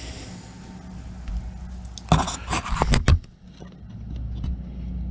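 A quick run of sharp clicks and taps, about two to three seconds in, from small tools and containers, such as a glue bottle, brush and beaker, being handled on a workbench, over a low steady hum.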